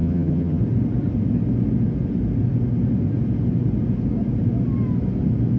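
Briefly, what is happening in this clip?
Cabin noise of an MD-80 airliner on its takeoff run and initial climb.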